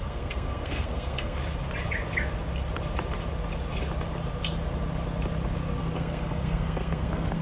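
Woodland ambience: a steady high insect drone over a low rumble, with a few short chirps and scattered clicks.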